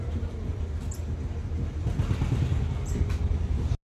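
An engine running steadily with a low, even hum, with a couple of faint light clicks.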